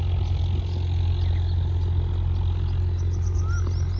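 Open-field ambience: a steady low rumble, with a quick run of high bird chirps and a short rising-then-falling whistled call near the end.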